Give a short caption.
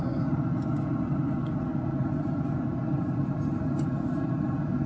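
Steady, loud motor hum with a few light metallic clicks of tongs on the grill grate.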